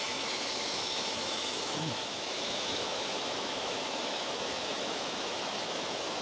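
Steady rush of running water at a koi pond, an even hiss that holds at one level throughout.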